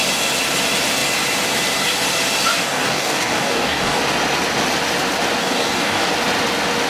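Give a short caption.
A circular sawmill is running under power from an International UD18 engine, with the blade sawing boards off a log. It makes a loud, steady mechanical noise.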